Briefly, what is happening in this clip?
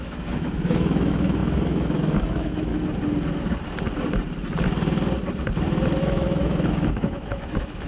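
Go-kart engine running under the driver, its note rising and falling as the throttle is opened and eased off through the bends.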